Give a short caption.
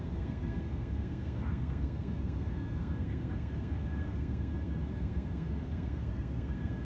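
Steady in-flight cabin noise of an Embraer E195 jet heard from a window seat over the wing: the General Electric CF34 turbofans and the airflow make an even, deep rumble, with a thin steady whine above it.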